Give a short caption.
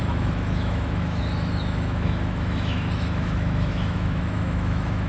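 Steady low drone, like a motor running nearby, with a few faint high chirps over it.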